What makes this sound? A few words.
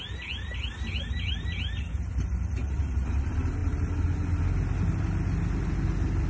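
bulldozer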